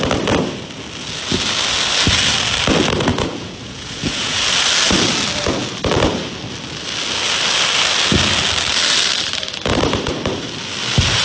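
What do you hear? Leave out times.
Aerial fireworks going off.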